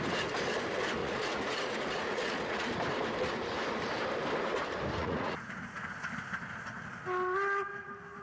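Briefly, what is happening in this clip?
Narrow-gauge steam locomotive working a train, its exhaust beating steadily.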